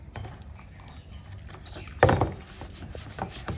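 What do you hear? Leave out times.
Stiff-bristled brush scrubbing the inside of a Mahindra Thar's plastic air filter box in soapy water, in quick, irregular strokes, with a few louder knocks.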